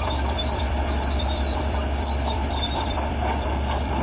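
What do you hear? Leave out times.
Shantui crawler bulldozer's diesel engine running under load as it pushes sand, with a high, on-and-off squeal from its steel tracks.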